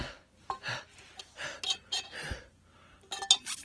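A person breathing in short gasps, about once a second, while sipping a drink through a metal straw from a tumbler, with a few light clinks of the straw against the cup near the end.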